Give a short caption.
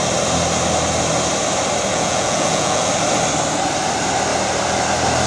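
Tractor-driven wheat thresher running steadily under load. The tractor's diesel engine holds an even hum while the thresher drum and blower churn through the fed straw.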